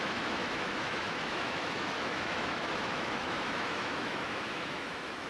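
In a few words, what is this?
ocean waves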